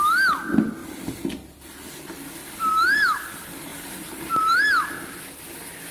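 A loud whistled animal call, rising then dropping, repeated three times about two seconds apart. Beneath it, milk squirts from a cow's teats into a metal pail as it is hand-milked.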